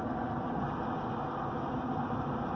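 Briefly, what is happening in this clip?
Steady engine and road noise inside a pickup truck's cab while it drives along a paved road.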